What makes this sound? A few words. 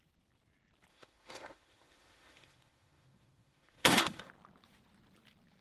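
shotgun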